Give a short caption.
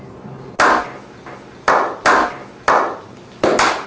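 A slow clap that builds.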